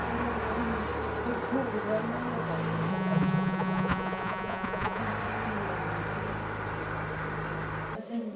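A steady low mechanical hum with a wash of noise, holding several fixed low tones, that cuts off abruptly near the end.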